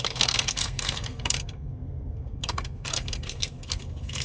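Crinkly plastic snack packet crackling as it is handled, in two spells of quick crinkles with a short lull about two seconds in, over a low steady hum.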